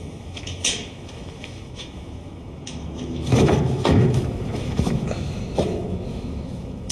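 Metal air-vent cover being unscrewed with a coin and pulled off the wall. A faint click comes first, then about three seconds in two louder metallic scrapes, followed by a few softer knocks as the cover is handled.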